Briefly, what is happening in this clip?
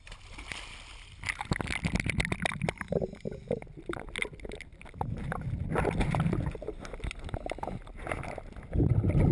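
Underwater water sound on a diver's camera: sloshing and gurgling with many small clicks and knocks.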